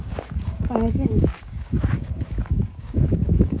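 Footsteps on dry sandy ground, with a short vocal sound about a second in and another near the end.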